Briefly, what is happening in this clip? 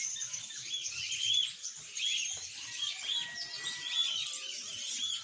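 Many caged songbirds chirping and calling at once, a dense chorus of short, high, overlapping chirps.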